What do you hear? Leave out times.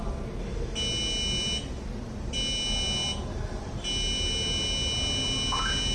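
A piezo buzzer on an Arduino Nano Morse-code keyer beeps a high steady tone while the eye-blink sensor is covered.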